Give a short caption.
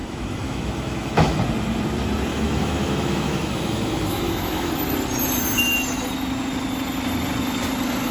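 Mack garbage trucks at work: diesel engines running.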